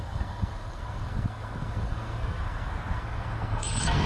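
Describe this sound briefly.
DJI Phantom 2 quadcopter's four motors and propellers, heard from the drone's own camera.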